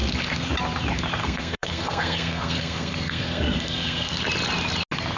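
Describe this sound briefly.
Chickens clucking in the background, a series of short falling calls, over the bubbling of a pot of boiling water.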